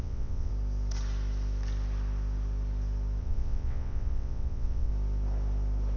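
Steady electrical mains hum with many overtones. A couple of faint knocks come about a second in and near the end.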